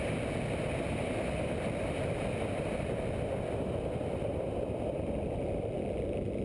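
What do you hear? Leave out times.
Steady drone of a light aircraft's engine mixed with heavy wind rush, picked up by a camera mounted on the plane's tail.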